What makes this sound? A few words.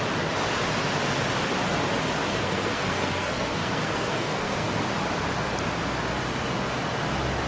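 ambient noise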